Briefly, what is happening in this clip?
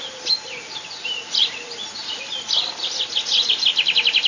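Small songbirds calling.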